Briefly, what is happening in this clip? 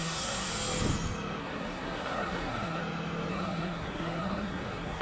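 Refuse truck's Terberg hydraulic bin lift working at the rear of the truck, over a steady engine hum.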